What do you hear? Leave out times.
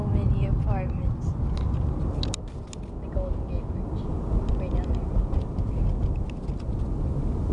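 Steady low rumble of road noise inside a car driving in city traffic.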